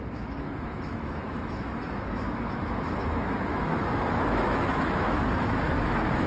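Road traffic noise in a tunnel, a vehicle's noise building steadily louder as it approaches.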